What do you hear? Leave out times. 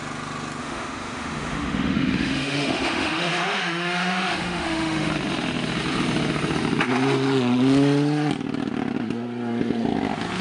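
Rally2 cars' turbocharged engines accelerating hard, the revs rising and dropping over and over through gear changes as the cars pass one after another on the test road, with a few sharp cracks among them.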